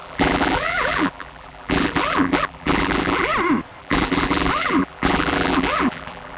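Pneumatic impact wrench loosening a wheel's lug nuts: five short bursts of hammering, each with a whine that rises and falls as the tool spins up and down, with brief pauses between them.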